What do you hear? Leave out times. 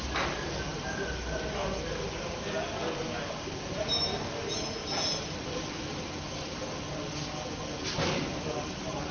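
Steady hiss and hum of running process equipment, with faint voices in the background and a few short clicks of handling.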